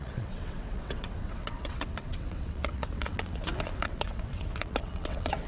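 Utensils clicking and scraping against a stainless steel mixing bowl as cold noodles are tossed with sauce: a rapid, irregular clatter over a low steady rumble.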